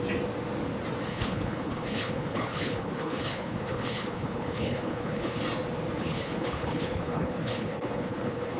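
Shop ambience: a steady hum, with about ten short, hissy scraping sounds coming irregularly from about a second in until near the end.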